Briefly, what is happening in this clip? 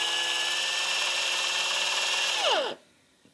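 Air-powered right-angle drill drilling into a 911 cylinder head.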